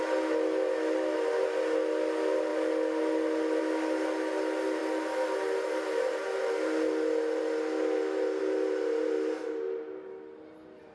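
Whistle of a JNR Class C57 steam locomotive: one long blast of about ten seconds sounding a chord of several pitches over a hiss of steam, then dying away with echo.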